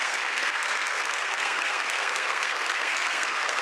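Audience of a few dozen people applauding steadily, a dense patter of hand claps.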